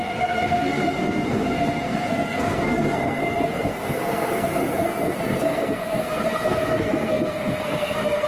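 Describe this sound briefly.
Class 321 electric multiple unit running through the station and slowing: its traction motors give a long whine that falls steadily in pitch, over the rumble of wheels on the rails.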